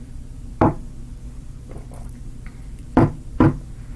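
Three sharp knocks on a tabletop: one about a second in, then two close together near the end.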